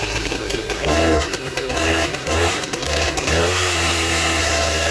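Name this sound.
chainsaw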